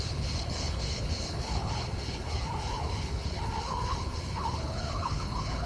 Mnt Gilloux, Marseille, France - Marseille - Petit matin au Roucas-Blanc
Marseille
Petit matin au Roucas blanc - ambiance estivale
France métropolitaine, France